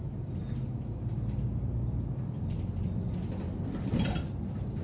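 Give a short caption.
City bus interior while driving: a steady engine and drivetrain hum, with clicks and rattles from the bus body and fittings.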